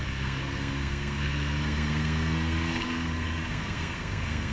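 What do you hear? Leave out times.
Motorcycle engine heard from on board while riding, its note rising a few times as the bike accelerates through the gears and dropping back between.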